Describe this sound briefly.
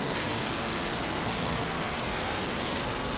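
Steady, even rushing noise of airflow and propwash buffeting the microphone of a camcorder carried aloft by an RC aircraft in flight, with no distinct motor tone standing out.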